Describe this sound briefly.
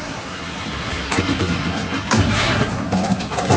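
Tram running along its line, heard from inside the car: a steady low rumble with a few sharp knocks and clacks.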